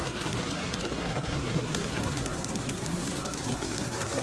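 Automatic car wash heard from inside the car: water spray and cloth brushes working over the foam-covered windshield and body in a steady, dense rush.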